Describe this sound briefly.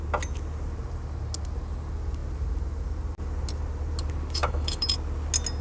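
A few faint metallic clicks and taps from a socket and a loosened 14 mm alternator mounting bolt being turned out by hand, over a steady low hum.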